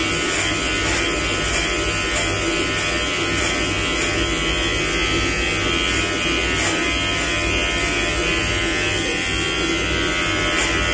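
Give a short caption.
Electric hair clippers buzzing steadily as they are run through the hair on the side and back of the head.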